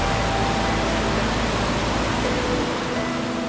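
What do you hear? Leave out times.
Loud, steady rushing of the River Dee in flood, fast white water pouring over rapids.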